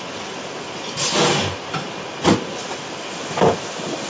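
Three short, sharp clicks about a second apart over a quiet background hiss, with a softer brushing sound just before them.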